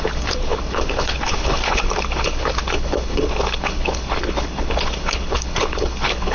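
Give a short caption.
Close-miked eating sounds: a person chewing soft rice cakes, beef and noodles from rice cake soup, with many small wet mouth clicks.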